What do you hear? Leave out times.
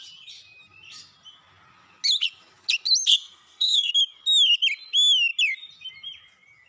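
Oriental magpie-robin (kacer) singing.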